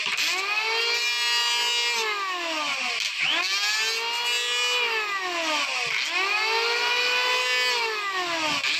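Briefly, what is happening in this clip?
Electric hand planer: a few light clicks.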